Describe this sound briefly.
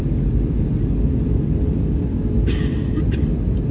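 Airbus A321 cabin noise on approach.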